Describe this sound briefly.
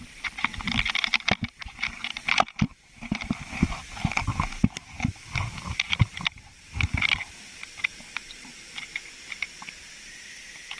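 Irregular scraping, knocking and water sloshing as a person crawls on hands and knees through a wet dam outlet tunnel.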